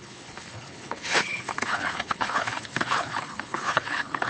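A hand stirring calcium fertiliser powder into water in a plastic bucket, the liquid sloshing and splashing in quick irregular bursts that start about two seconds in.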